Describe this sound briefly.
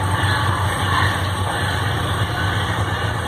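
Diesel-electric locomotives of an iron-ore train, GE Dash-9 units, approaching from a distance with a steady low engine rumble.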